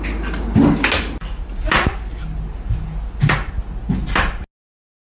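A kitchen knife chopping food on a plastic cutting board: five sharp, unevenly spaced knocks over a faint hum, then the sound cuts off abruptly about four and a half seconds in.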